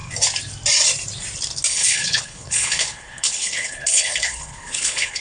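A metal spoon stirring dried cacao beans in a black metal pan: repeated scraping strokes, irregular at about two a second. The beans are being dry-roasted and kept moving so they brown evenly.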